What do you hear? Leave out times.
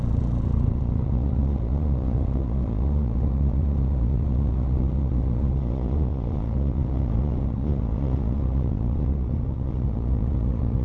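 BMW R1200 GS Adventure's boxer twin engine running steadily while the motorcycle is ridden along the road.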